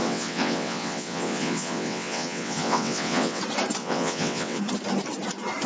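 Automatic cable stripping and crimping machinery running: a steady mechanical hiss and clatter with many small, irregular clicks.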